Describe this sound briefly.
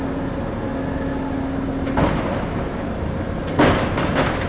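Doosan tracked excavator's diesel engine running steadily while its demolition grapple crashes and clatters through concrete slabs, breeze blocks and timber as it demolishes a building. The impacts come irregularly.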